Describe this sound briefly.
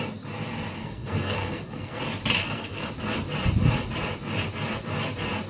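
Glass tube rolling back and forth on the steel wheels of a stainless-steel bench roller stand, turned by hand, making a rubbing, rolling noise in quick, even strokes.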